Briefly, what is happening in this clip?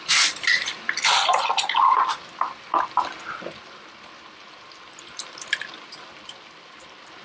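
Liquid splashing and dripping into a stew pot as Guinness Draught stout is poured over the tomatoes and meat.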